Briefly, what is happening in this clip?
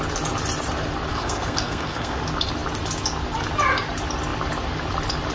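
Pakoras deep-frying in hot oil in a steel pan: steady sizzling with many small crackles and pops.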